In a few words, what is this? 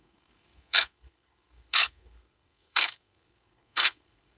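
clock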